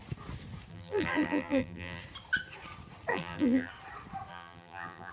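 Dogs barking and yipping in play: a quick run of about four barks just after half a second in, and another short burst in the middle, with scuffling between.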